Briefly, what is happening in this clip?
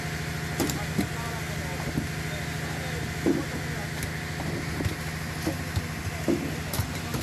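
Steady low drone of a running refrigerated truck.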